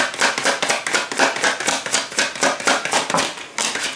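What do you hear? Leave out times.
A tarot deck being shuffled by hand.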